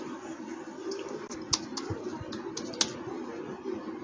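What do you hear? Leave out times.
Hands pressing and patting a soft kabab mixture into patties.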